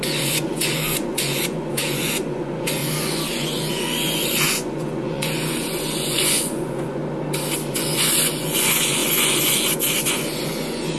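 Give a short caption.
Hydrofacial machine's suction wand hissing and sucking as it is worked over the skin.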